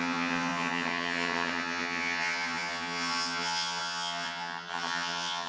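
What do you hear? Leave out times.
Go-kart engine running at speed.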